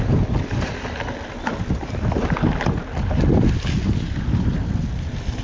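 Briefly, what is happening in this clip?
Wind buffeting the microphone of a mountain biker's POV camera while riding, mixed with the rumble of tyres on the dirt trail and the bike's frequent clicks and rattles.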